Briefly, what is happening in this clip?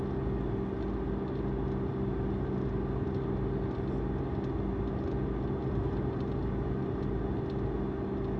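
Iveco Midirider bus with its Iveco Tector 6 six-cylinder diesel running steadily at an unchanging engine speed.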